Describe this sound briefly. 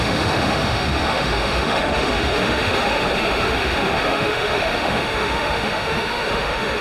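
Bulleid Pacific steam locomotive Braunton pulling its train out: a loud, steady hiss and rumble of steam and rolling coaches that fades slightly as it draws away.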